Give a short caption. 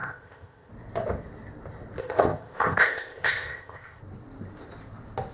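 Kitchen handling noises from the barbecue sauce bottle.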